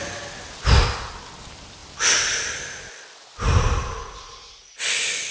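A young man's slow, deep, deliberate breathing, four breaths in and out about a second and a half apart: paced breathing practice to stay calm and alert.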